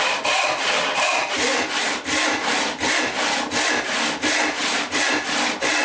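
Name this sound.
hand saw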